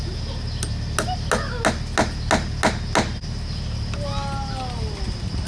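A steel claw hammer tapping a deck screw into a wooden baluster to start it: eight quick taps at about three a second, the first faint and the later ones harder, then it stops.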